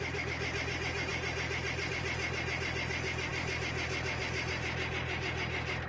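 Starter motor cranking a box truck's diesel engine in a fast, even chugging rhythm without it catching, then cutting off near the end. The helpers blame the failure to start on the diesel injection pump, where sometimes a rack inside it sticks.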